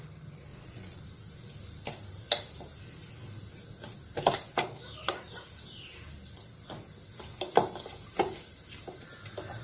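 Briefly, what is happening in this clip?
Hands rubbing spice paste and salt into raw chicken drumsticks in a plastic bowl.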